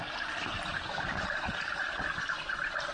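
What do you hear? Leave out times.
A small spring-fed stream trickling and babbling over rocks as a steady, bright water noise.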